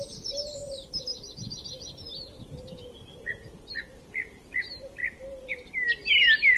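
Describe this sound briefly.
Several small songbirds singing at once: overlapping quick chirps and rapid trills, with a fainter, lower call running underneath.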